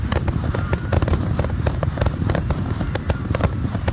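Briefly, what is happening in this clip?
Aerial fireworks going off in a rapid, near-continuous barrage: shell bursts and crackles overlapping with hardly a pause.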